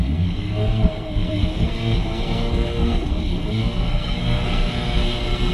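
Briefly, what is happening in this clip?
A two-stroke Yamaha personal watercraft's engine runs at speed, with its pitch dropping and climbing back several times as the throttle changes. A heavy rush of wind and water noise runs under it.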